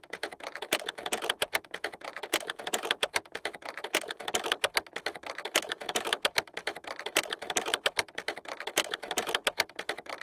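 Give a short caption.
Fast, continuous keyboard typing.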